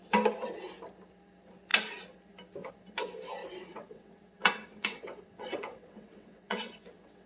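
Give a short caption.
Wooden spatula stirring diced potatoes, onion and celery in a metal saucepan, knocking and scraping against the pot at irregular intervals.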